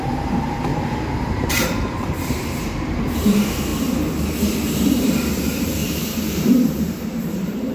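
Stuttgart Stadtbahn light-rail train running along the platform of an underground station: a steady rumble of wheels on rails, echoing in the station, with a short sharp high sound about one and a half seconds in.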